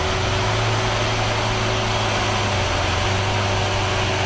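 Lamborghini Veneno's 6.5-litre V12 running steadily at low revs as the car rolls slowly, a loud even low drone with no revving.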